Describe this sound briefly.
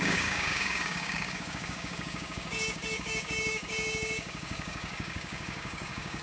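1972 Aermacchi Harley-Davidson Sprint SS350's horizontal single-cylinder four-stroke engine idling steadily.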